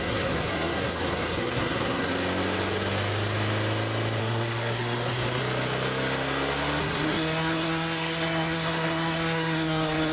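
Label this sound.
motorcycle engine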